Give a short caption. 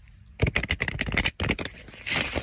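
Handling noise.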